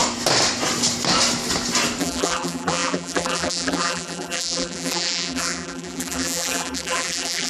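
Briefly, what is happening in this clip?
A pit bull worrying a broom head on a hardwood floor: the dog's vocal sounds over a rapid run of knocks and scrapes from the broom and its claws on the floor.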